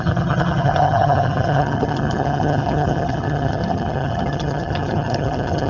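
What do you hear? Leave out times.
Underwater ambient noise picked up by a dive camera: a steady hiss and hum with faint tones and a few clicks.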